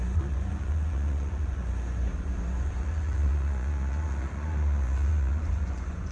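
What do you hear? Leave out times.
Heavy diesel dump-truck engines running: a deep steady rumble while a tipper raises its bed.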